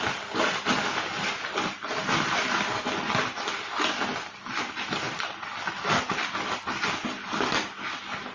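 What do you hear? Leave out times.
Plastic cling film crinkling and crackling as gloved hands unwrap it from a wrapped piece of meat.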